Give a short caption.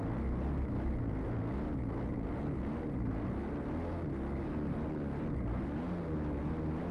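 Engine and propeller of a small aerobatic plane running at power in flight, heard as a steady, loud, low-heavy rush mixed with wind noise on the wing-mounted camera.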